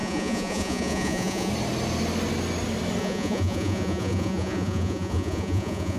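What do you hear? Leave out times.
Class 769 Flex bi-mode unit pulling away under its diesel engines.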